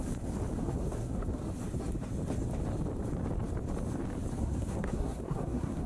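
Steady wind rush buffeting the microphone held out of a moving train's carriage window, with the train's running noise beneath it.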